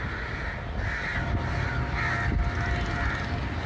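Crows cawing, several separate calls about a second apart, over a low background rumble, with a short thump midway.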